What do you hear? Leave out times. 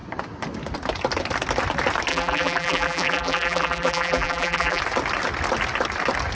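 Crowd applauding.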